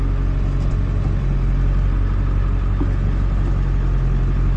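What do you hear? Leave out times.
Engine of the vehicle towing a dump trailer, running at low speed while the rig is eased into a driveway.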